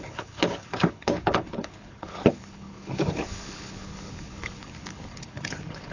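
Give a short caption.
Irregular clicks and knocks of hands handling a plastic reel and wires on a table.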